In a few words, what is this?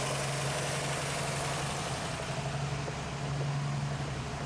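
car engine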